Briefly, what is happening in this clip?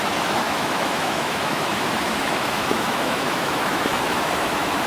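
Mountain river running over boulders in a rocky granite gorge: a steady, even rush of water.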